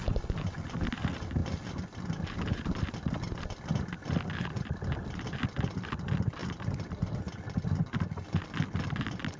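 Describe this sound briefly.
Dense clattering and rattling made of many rapid clicks and knocks.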